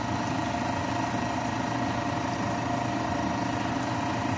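A small motor humming steadily, with a low drone and a few higher steady tones.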